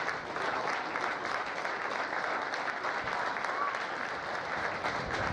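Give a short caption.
Football crowd and match officials applauding, with many hands clapping in a dense, steady round of applause that does not let up.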